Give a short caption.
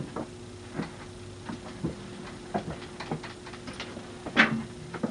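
Scattered, irregular light clicks and knocks from a person moving about and handling things at a workbench.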